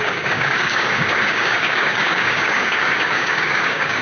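Audience applauding, a dense patter of many hands clapping that comes up at once and begins to fade near the end.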